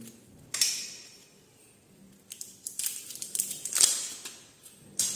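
Blue PVC insulating tape being pulled off its roll in several short, hissy rasps, mixed with the rustle of electrical wires being handled in a metal switch box; the bursts come about half a second in, as a cluster in the middle, and once more near the end.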